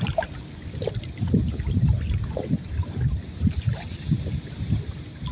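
Water lapping and trickling against shoreline rocks, coming in irregular low surges.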